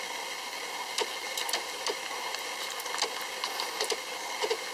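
Three-day-old Lhasa Apso puppies suckling at their mother's teats: faint, irregular little clicks and smacks, two or three a second, over a low hiss.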